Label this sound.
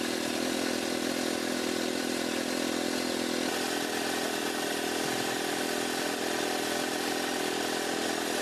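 spray gun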